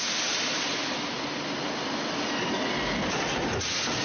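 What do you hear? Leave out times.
Sheet-metal stamping press running with a large stamping die.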